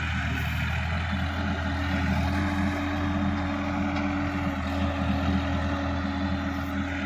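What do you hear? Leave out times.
Sonalika DI-50 RX tractor's diesel engine running steadily under load while pulling a tillage implement through a field, growing louder as it comes closer.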